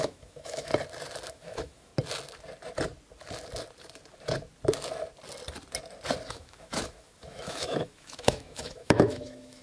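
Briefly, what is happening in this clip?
Slime mixed with tiny coloured beads being poked, squeezed and kneaded by hand, giving dense, irregular crackles and sharp pops.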